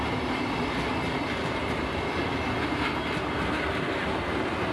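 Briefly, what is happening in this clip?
A Lastochka ES1P electric train towed by a TEP70BS diesel locomotive rolls past, wheels clattering on the rails.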